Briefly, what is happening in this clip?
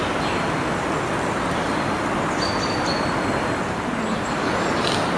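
Forest ambience.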